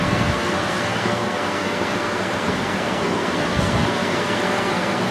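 Steady room hum and hiss with a faint steady tone running through it, and some uneven low rumble.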